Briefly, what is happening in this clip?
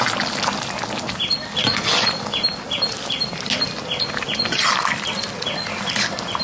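Metal spatula stirring and scraping through a simmering egg and bottle gourd curry in a steel kadai, with scattered knocks against the pan.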